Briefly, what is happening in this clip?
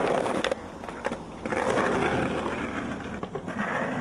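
Skateboard wheels rolling hard on concrete in several separate runs, broken now and then by sharp clacks of the board hitting and landing on ledges.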